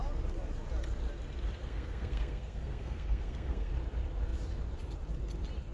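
Car in motion heard from inside the cabin: a steady low rumble with a faint even hiss above it.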